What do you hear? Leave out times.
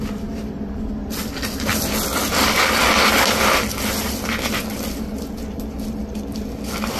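Dried beans rattling and shifting in a plastic kiddie pool as ferrets burrow through them and a hand stirs them. The rustling comes in uneven bursts.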